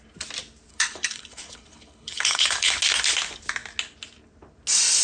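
Spray bottle of alcohol spritzed onto a wet epoxy paint pour: a run of quick clicking spritzes about two seconds in, then one steady hiss of spray just before the end.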